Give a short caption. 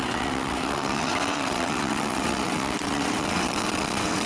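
Small gasoline engine of a radio-controlled model airplane running.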